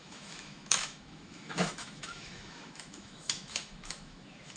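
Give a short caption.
Scattered light metallic clicks and taps from a kids' bike rear hand brake being fastened and tested: a small tool on the cable-clamp nut and the brake lever squeezed to check the cable tension.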